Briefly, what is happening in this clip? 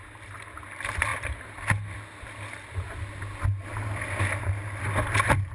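Surf whitewater rushing and splashing around a surfboard, picked up by a camera mounted low on the board's nose, with a steady low rumble and occasional sharp slaps of water.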